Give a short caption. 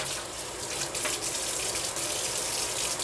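Kitchen faucet running steadily into a stainless steel sink while raw fish pieces are rinsed by hand under the stream.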